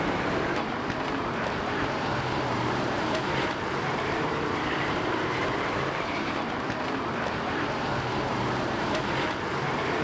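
Engines of several winged stock cars racing around the track together, a steady mixed engine noise without breaks.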